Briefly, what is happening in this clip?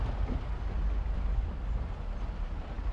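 4x4 truck driving over a rough off-road trail: a steady low rumble with scattered knocks and rattles.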